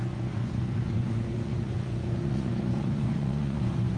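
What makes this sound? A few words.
lawn mower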